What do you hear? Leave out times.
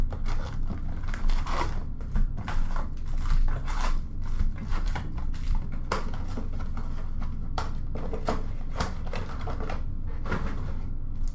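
A sealed box of Upper Deck hockey cards being torn open: wrapping crinkling and ripping, a long tear strip pulled off, and foil card packs rustling as they are handled.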